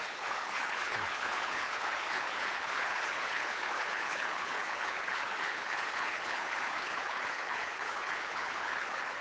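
Audience in a large legislative chamber applauding, starting abruptly and holding steady throughout, tapering off slightly near the end.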